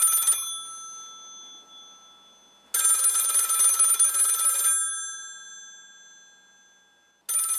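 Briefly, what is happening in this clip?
Telephone bell ringing.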